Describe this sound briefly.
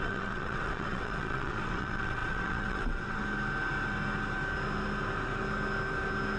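MD500C helicopter in flight, heard from inside the cockpit: the Allison 250 turboshaft's steady high whine over the even, pulsing beat of the rotor and drivetrain.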